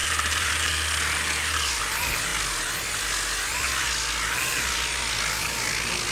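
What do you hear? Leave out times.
Steady sanding of cured body filler on a car body panel: a continuous abrasive scratching of paper on filler.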